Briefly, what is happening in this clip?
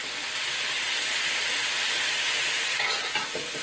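Beef and vegetables sizzling in a hot wok over a gas burner, stirred with a metal wok spatula. A steady frying hiss runs throughout.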